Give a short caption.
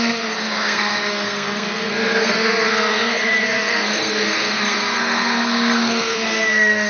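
Several racing kart engines lapping, their high-pitched notes repeatedly rising as the karts accelerate out of the corners and falling as they lift, with several engines overlapping.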